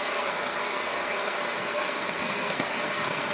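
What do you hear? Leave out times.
Volvo FM fire truck's diesel engine idling steadily.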